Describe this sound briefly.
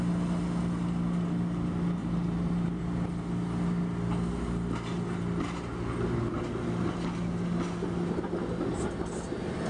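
SEPTA Kawasaki trolleys (light-rail streetcars) moving on street track.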